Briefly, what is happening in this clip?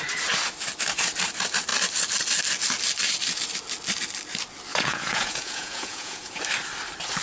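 Utility knife blade sawing and scraping through a stiff black engine-bay cover panel in rapid, scratchy strokes. The material is hard to cut.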